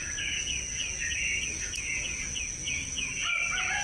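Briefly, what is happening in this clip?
Birds chirping in the background: a fast, unbroken string of high chirps with a few lower calls, over a steady high-pitched whine.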